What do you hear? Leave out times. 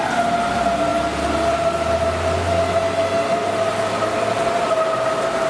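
Munich S-Bahn class 423 electric multiple unit pulling away: a steady high electric whine from its traction equipment with a low rumble underneath.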